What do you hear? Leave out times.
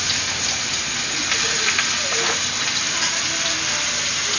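Hot oil sizzling steadily in a small wok on a gas stove, frying a tempering of nigella seeds and green chillies for potato fry. A few light knocks of utensils come through over it.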